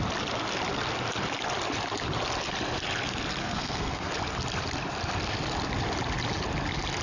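Small waves steadily lapping and splashing against a concrete bank, with a few faint ticks.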